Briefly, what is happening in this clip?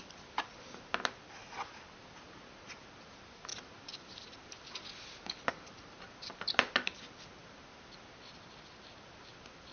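Small clicks and taps of metal tweezers and fingers handling tiny card packets and setting them into a little wooden cupboard. They come sparsely.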